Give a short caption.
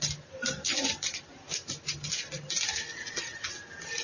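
Stick arc welding with a welding rod on a steel tent-frame joint: the arc crackles irregularly in two runs.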